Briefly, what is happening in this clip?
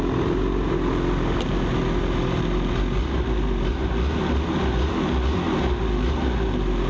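Ski-Doo Summit snowmobile's two-stroke engine running steadily at idle.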